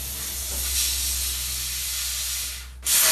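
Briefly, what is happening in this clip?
Plasma cutter cutting through the steel C-channel frame rail of a car.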